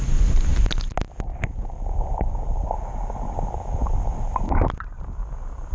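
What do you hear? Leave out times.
Wind and handling noise on an action camera's microphone.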